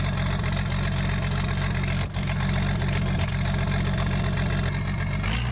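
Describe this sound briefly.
International Harvester 1420 combine's straight-piped diesel engine with an aftermarket turbo, running steadily.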